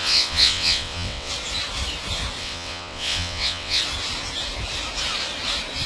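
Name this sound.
parakeet flock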